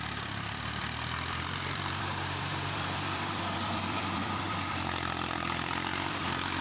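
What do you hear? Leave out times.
Diesel farm tractor engine running as it pulls a rotary tiller through flooded paddy mud, its note dropping and rising again several times.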